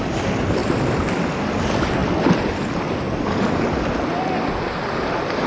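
Churning whitewater rushing around a packraft, with wind buffeting the microphone. One brief, sharper hit stands out about two seconds in.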